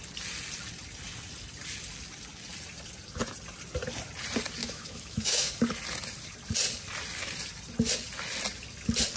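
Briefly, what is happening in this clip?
Light grain and hand sounds on a large woven bamboo tray.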